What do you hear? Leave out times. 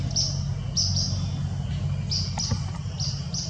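Indian nuthatch calling.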